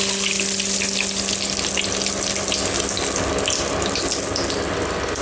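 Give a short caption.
Green chillies and curry leaves frying in hot oil inside a wire-mesh strainer dipped into a kadai: a steady sizzle with many small sharp crackles.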